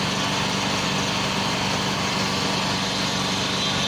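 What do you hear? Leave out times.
Engine of a boom-crane truck running steadily at idle, an even hum that holds the same pitch throughout.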